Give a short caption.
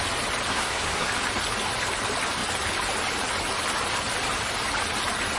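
Steady rushing of flowing river water, an even unbroken wash of sound.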